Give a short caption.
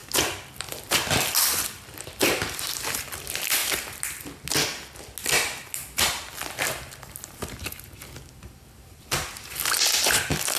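Slime being squished, stretched and folded by hand, giving irregular sharp pops and crackles, busier in some stretches than others.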